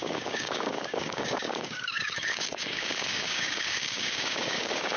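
Riding noise of an electric off-road scooter on a dirt and gravel forest track: wind rushing over the handlebar microphone, with tyres crunching and the frame rattling over bumps.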